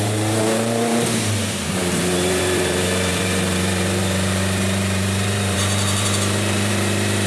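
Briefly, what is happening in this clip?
Turbocharged Acura Integra engine running on a chassis dyno.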